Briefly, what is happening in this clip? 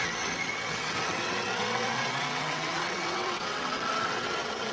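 Sport motorcycle engine accelerating and shifting up through the gears.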